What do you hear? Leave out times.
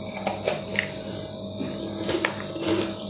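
Biting and chewing frozen green ice.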